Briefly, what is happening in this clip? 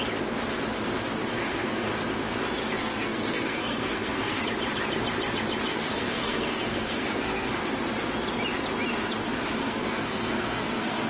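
A loud, steady rushing noise with a low hum runs throughout, and small birds chirp faintly and briefly many times over it.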